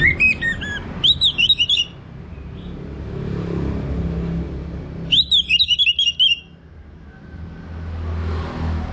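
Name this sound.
thrush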